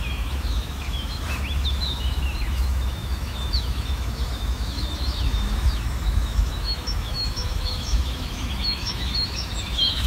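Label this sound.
birds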